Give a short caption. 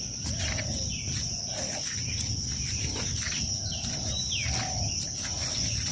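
Footsteps crunching on dry fallen bamboo leaves along a dirt path, over a steady high-pitched drone of insects.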